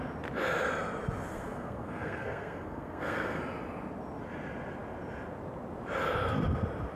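Close, heavy breathing of the person holding the camera: slow, regular breaths, a loud one about every three seconds with fainter ones between. Low thumps on the microphone come near the end.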